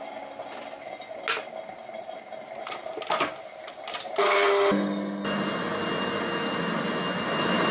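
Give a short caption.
Bosch stand mixer running, its wire whisk beating egg whites stiff in a steel bowl while powdered sugar is added.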